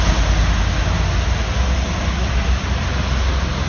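Steady road and traffic noise from vehicles on a wet motorway, with a low, uneven rumble of wind buffeting the microphone.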